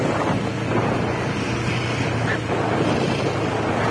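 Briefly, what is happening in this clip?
Wind buffeting the microphone on a moving motor scooter, with the scooter's engine and street traffic underneath, rising and falling in strength.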